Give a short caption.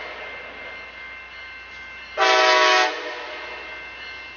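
Siemens SC-44 Charger diesel-electric locomotive sounding its multi-note air horn in the grade-crossing pattern: long, long, short, long. Between the blasts, grade-crossing bells ring steadily.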